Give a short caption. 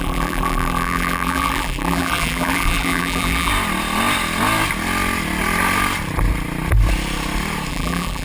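Dirt bike engine under way.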